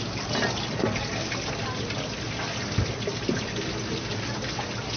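Steady running water with a few sharp knocks, about one, three and three and a half seconds in, as the heavy shell of a green turban snail (yakogai) is handled on a cutting board.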